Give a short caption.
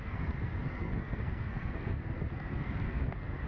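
Wind buffeting a DJI Action 2 camera's microphone while riding at speed through heavy rain, over a steady hiss of rain and wet road.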